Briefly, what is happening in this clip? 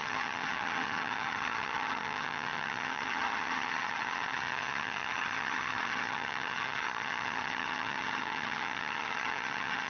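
Engine of a mobile boat hoist (travel lift) running steadily as it carries a fishing boat slowly down the slipway to the water.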